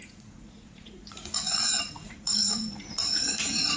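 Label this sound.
spoon and bowl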